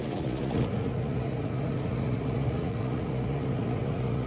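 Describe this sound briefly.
Tractor engine running steadily under load while powering a Marshall muck spreader, with the spreader's beaters flinging muck out the back.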